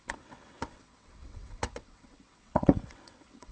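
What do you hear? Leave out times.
Plastic parts of a Dyson V10 soft-roller cleaner head being worked apart by hand: scattered sharp clicks and knocks.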